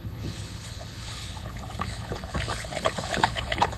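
Dog lapping water from a splash-proof bowl with a floating disc. Quiet at first, then from about halfway through a quickening run of soft, wet laps.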